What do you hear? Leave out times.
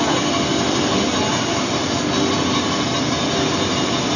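Grinding wheel grinding a thermal-sprayed Monel coating on a turning shaft under flood coolant.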